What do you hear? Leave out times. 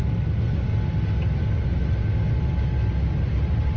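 Jet airliner accelerating down the runway on its takeoff roll, heard from inside the cabin: a loud, steady low rumble of engines and wheels.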